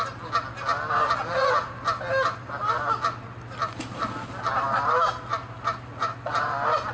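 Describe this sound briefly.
Canada geese honking in rapid runs of loud, short honks, in clusters with brief lulls, as agitated geese chase one another in a territorial squabble. A steady low hum runs underneath.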